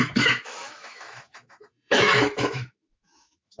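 Coughing: two sharp coughs right at the start, then another bout about two seconds in.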